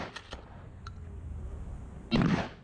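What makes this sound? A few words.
shotgun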